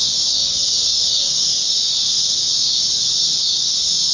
Soundscapes > Nature
Evening Ambience with Cicadas
Field recording of cicadas with light traffic in Gaithersburg, Maryland. Recorded using a RODE microphone and TASCAM recorder in August 2023.
cicadas, field-recording, summer, nature, rode, tascam, evening